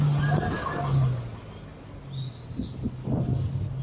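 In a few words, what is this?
truck engine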